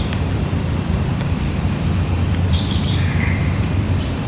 水上巷, Puli Township, Nantou County - In the bamboo forest
In the bamboo forest, Bird sounds, Traffic Sound
Zoom H2n MS+XY